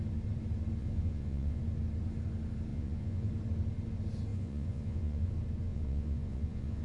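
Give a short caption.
Diesel truck engine running steadily, a constant low hum with no change in speed.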